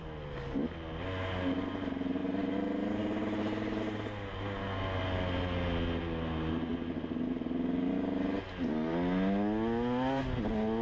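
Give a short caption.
KTM 125 EXC's two-stroke single-cylinder engine pulling the bike along the road, its pitch climbing and dropping several times with sharp breaks at the gear changes.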